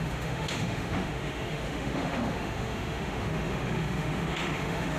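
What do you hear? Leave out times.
Kobelco hydraulic excavator's diesel engine running steadily as it digs and swings loads of soil.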